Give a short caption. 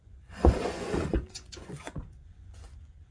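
A bare air-cooled VW engine case being handled on a workbench.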